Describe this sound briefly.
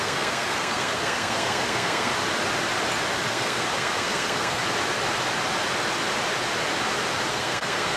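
Industrial rope-recycling machinery running with a steady, even rushing noise and a faint high whine.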